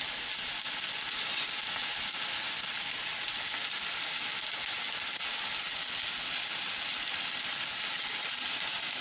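Flour-coated liver pieces frying in butter in a cast iron skillet: a steady sizzle with scattered crackles, and two sharper pops a little after four and a half seconds in.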